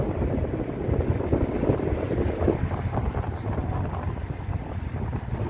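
Wind buffeting the microphone on a moving motorcycle, with engine and road noise underneath.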